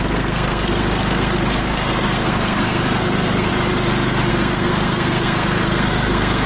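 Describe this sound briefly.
John Deere tractor's engine running steadily under load while towing a pop-up camper trailer across grass.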